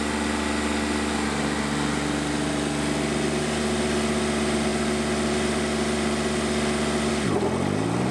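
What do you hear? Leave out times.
Kubota zero-turn riding mower's engine running steadily under mowing.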